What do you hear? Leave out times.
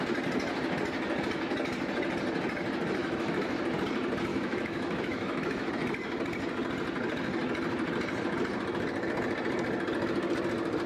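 Massey Ferguson 1035 DI tractor's Simpson three-cylinder diesel engine running steadily at an even speed.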